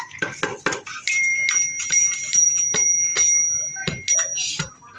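A few quick knocks, then a single metal chime bar on a wooden stand struck with a mallet about two or three times a second, ringing one clear bell-like note that carries on between strikes.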